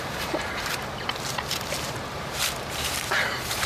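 Scattered soft crunches and rustles of movement on wet, leaf-strewn mud, as a sneaker stuck deep in the mud is reached for and tugged.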